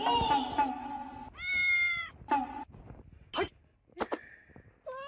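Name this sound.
kitten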